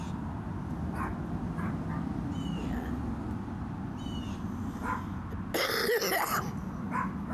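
A woman coughing briefly about six seconds in, over steady low background noise.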